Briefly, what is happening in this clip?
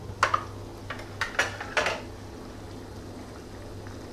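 Thick spinach purée bubbling in a steel pan.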